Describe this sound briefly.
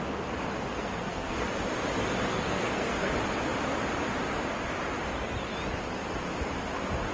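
Lake waves washing onto a freshwater beach in a steady rush of surf.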